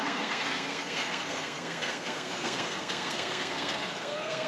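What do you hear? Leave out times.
Razor Crazy Cart XL with an upgraded 1000 W electric motor being driven hard and drifted on rough asphalt: a steady, loud rolling rattle of its hard wheels and casters on the pavement.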